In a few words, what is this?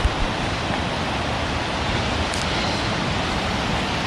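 surf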